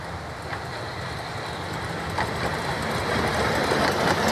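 Narrow-gauge steam locomotive hauling its carriages past, growing steadily louder as the train draws level.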